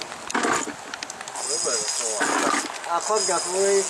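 A spinning reel's drag buzzing in bursts as a large grass carp pulls line against a hard-bent rod, with excited voices exclaiming.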